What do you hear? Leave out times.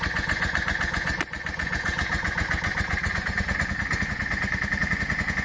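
Yamaha V-Star 650's air-cooled V-twin engine idling steadily, with an even pulsing beat.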